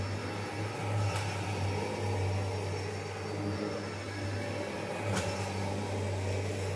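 A 1991 Kirby Generation 3 upright vacuum running steadily as it is pushed back and forth over carpet: a strong, even motor hum with a high whine above it. Two faint clicks come through, one about a second in and one about five seconds in.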